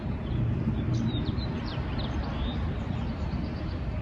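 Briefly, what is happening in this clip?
Small birds chirping in quick, irregular bursts over a steady low outdoor rumble.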